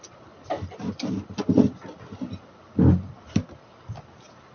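Close mouth sounds of a person eating boiled cassava: chewing with wet smacks and sharp clicks, in bursts about a second in and again around three seconds.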